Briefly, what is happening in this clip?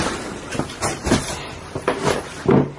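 A series of sharp wooden knocks and bumps with rustling in between, from someone moving about a cluttered room.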